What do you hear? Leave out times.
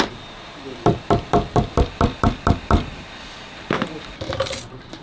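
A small hammer tapping a thin strip laid on a steel bar over a wooden work board. One blow comes first.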